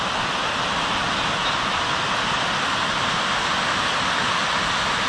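Schächen mountain river rushing over stony rapids: a steady, even rush of water.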